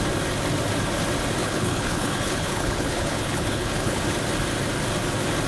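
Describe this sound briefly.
Steady road and engine noise of a car cruising along a freeway, heard from inside the car.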